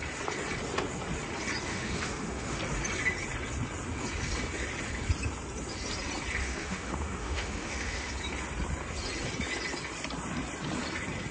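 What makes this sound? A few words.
rushing noise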